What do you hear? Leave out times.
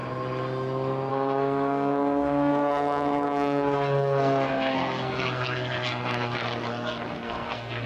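Extra 300 aerobatic plane's six-cylinder Lycoming engine and propeller running hard overhead.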